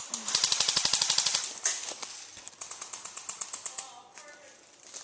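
Airsoft electric gun firing on full auto: a long, rapid burst of clicking shots starting about half a second in and lasting over a second, then a second, quieter burst around three seconds in.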